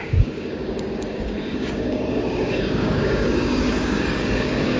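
A sharp click at the start, the pickup's hood release being pulled, then a steady engine drone with a low hum that swells over the first few seconds and then holds.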